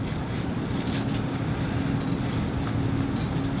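Steady low rumbling hum with a faint held tone, the constant background noise of the recording, with a few faint ticks.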